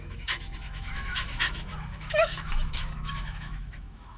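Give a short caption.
Dog panting.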